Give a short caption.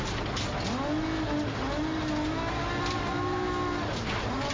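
BMW M3 rally car's engine heard from inside the cockpit at stage speed, the revs climbing and dropping again and again through gear changes and lifts. Stones off the gravel road tick against the car now and then.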